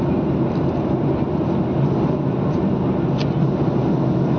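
Steady low drone of a passenger jet's cabin, engine and air noise heard from inside the cabin, with a faint click or two.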